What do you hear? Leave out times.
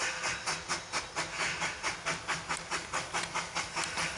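Puffing Billy NA class 2-6-2 tank steam locomotive 6A pulling away from a station.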